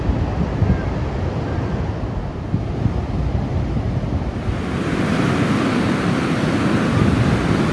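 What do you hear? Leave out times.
Steady rushing of a mountain stream running in rapids over bedrock ledges.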